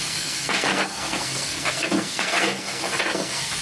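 Steady hiss of steam from a narrow-gauge steam locomotive, with several short bursts of metallic clatter between about one and three seconds in.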